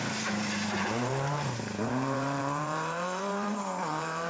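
Volkswagen Golf Mk1 historic rally car's four-cylinder engine revving hard through a bend. The pitch climbs and drops back a few times as the driver lifts and accelerates, with one long climb in the middle.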